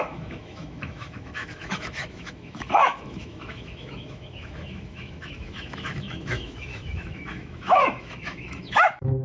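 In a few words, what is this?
dog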